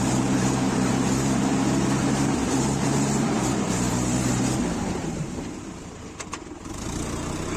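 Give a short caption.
Diesel tractor engine running steadily, heard from the driver's seat.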